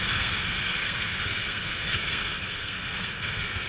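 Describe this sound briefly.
Fairly faint, steady rush of wind and road noise from riding a Yamaha 125cc scooter, with a low rumble underneath; it swells and eases a little as the speed changes.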